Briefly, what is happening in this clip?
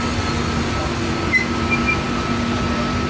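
A V-set double-deck intercity electric train standing at the platform, its onboard equipment giving a steady hum with a few steady tones.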